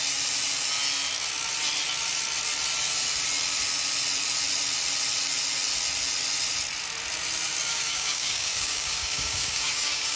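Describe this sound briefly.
Angle grinder grinding a flux-core weld bead smooth on steel, a steady high-pitched hiss over the motor's whine. The motor's pitch sags and recovers a few times as the disc is pressed harder or eased off.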